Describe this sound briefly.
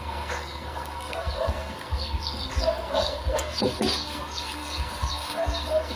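Chickens clucking now and then over steady, rapid high-pitched chirping.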